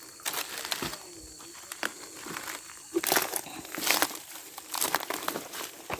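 Footsteps crunching and rustling through dry brush, dead leaves and twigs, in irregular crackles.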